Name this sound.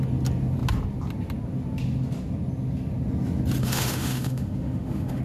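plastic bag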